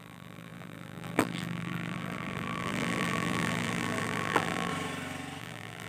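An engine passing by, its hum growing to its loudest about halfway and then fading away, with two light clicks.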